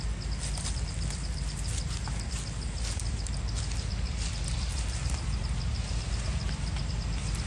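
Outdoor background noise: a steady low rumble with scattered faint clicks and crackles, and a faint, fast, even high ticking; a short faint chirp sounds near the end.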